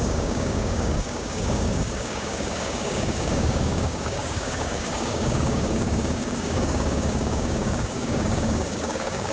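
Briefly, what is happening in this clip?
UH-60M Black Hawk helicopter hovering close by, its main rotor and turbines running loud and steady, with the low end surging and dropping unevenly throughout.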